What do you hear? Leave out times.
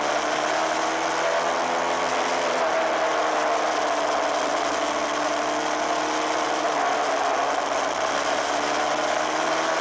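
Suzuki RMX250S's single-cylinder two-stroke engine running as the bike is ridden at steady road speed, its pitch drifting gently up and down with the throttle.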